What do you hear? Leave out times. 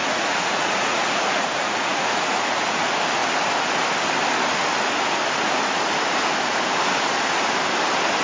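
Whitewater rapids of a forested mountain river rushing steadily.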